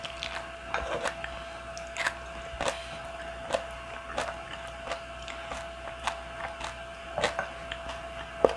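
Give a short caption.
Close-miked eating of bean sprout and carrot porridge: chewing and small mouth sounds.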